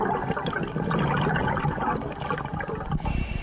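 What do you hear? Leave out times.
A scuba diver breathing through a regulator underwater.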